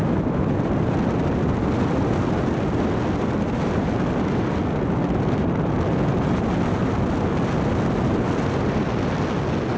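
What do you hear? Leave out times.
Airflow rushing over a paraglider pilot's camera microphone in flight.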